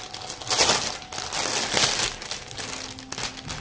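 Clear plastic bag crinkling and rustling as hands work it open, in irregular crackly bursts, loudest about a second in and again around two seconds in.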